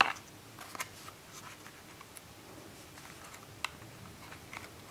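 Small clicks and taps of plastic and metal parts being handled as the chain brake handle is fitted onto a Husqvarna 55 chainsaw's chain guard. The sharpest click comes just after the start, with others about a second in and near four seconds, and fainter ticks between.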